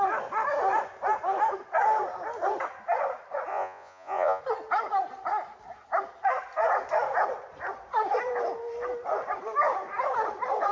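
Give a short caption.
Several hounds barking together without a break, short overlapping barks and bawls: hounds barking treed, the sign that they have a black bear up a tree.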